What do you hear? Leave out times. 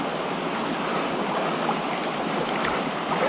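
Steady rush of a shallow river flowing over stones.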